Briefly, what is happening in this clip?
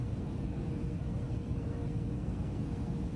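Cabin noise inside an Airbus A321neo on approach: a steady roar of air rushing past the fuselage mixed with its Pratt & Whitney geared turbofan engines, with a faint steady hum running through it.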